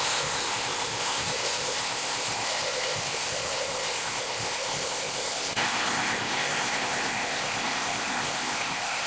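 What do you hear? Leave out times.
Horizontal log band saw running, its blade cutting lengthwise through a dense ironwood block with a steady hiss.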